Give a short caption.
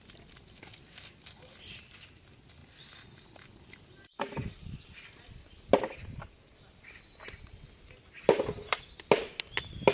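Irregular knocks and clinks from handling the wire grill baskets over the charcoal.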